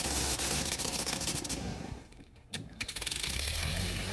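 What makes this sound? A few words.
aircraft engine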